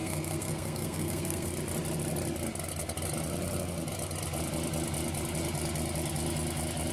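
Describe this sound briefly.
Supercharged V8 in a blown third-generation Chevrolet Camaro pro street car idling steadily.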